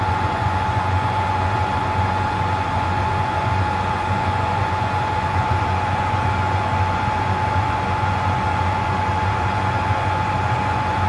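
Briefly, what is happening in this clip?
Electric blower fans of a rework bench running steadily: an even rush of air with a constant high whine and a low hum underneath.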